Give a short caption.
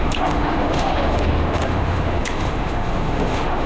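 Restaurant patio ambience: a steady murmur of distant voices with scattered light clicks and knocks.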